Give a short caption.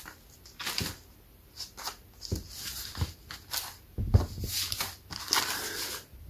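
Rustling and crinkling as basketball shorts and their plastic packaging are handled.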